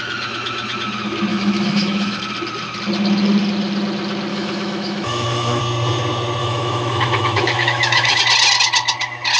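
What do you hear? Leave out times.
Drill press motor running while a step bit cuts a 7/8-inch hole through 3/16-inch 304 stainless steel plate, lubricated with water.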